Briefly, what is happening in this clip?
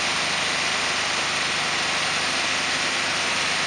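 Diesel engine of a heavy-haul multi-axle transporter running steadily as the loaded trailer creeps along.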